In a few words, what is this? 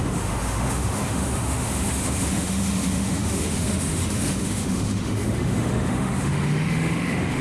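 car engine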